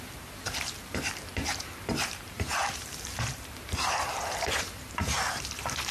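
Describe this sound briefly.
Wooden spatula tossing spaghetti with diced pancetta in a frying pan.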